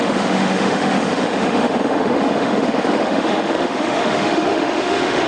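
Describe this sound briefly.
AH-64 Apache attack helicopter flying low, its rotors and twin turboshaft engines running loud and steady.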